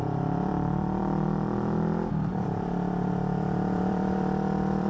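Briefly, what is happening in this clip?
Kawasaki Vulcan S 649cc parallel-twin motorcycles with aftermarket Arrow and Delkevic exhausts at riding speed. The nearer engine rises in pitch through the gears.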